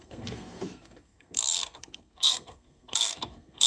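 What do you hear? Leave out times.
A socket ratchet clicking in a run of about nine short strokes, close together.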